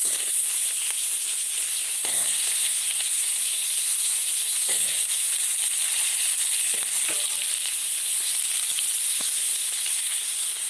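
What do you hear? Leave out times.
Raw potato wedges sizzling steadily in hot oil in a kadai, with a few faint knocks.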